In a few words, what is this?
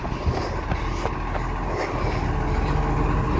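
garbage truck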